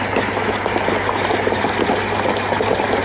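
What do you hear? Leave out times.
Self-heating hot pot boiling under its closed lid, heated by a heating pack set in cold water: a steady, dense bubbling made of many small pops.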